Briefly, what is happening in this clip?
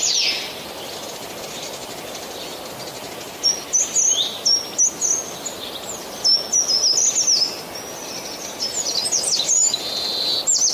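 Songbirds singing.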